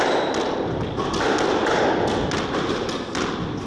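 Squash ball impacts: a quick, uneven run of sharp knocks of ball on racket and court walls, two to three a second, echoing in the hall.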